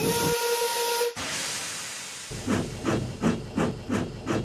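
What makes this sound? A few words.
steam locomotive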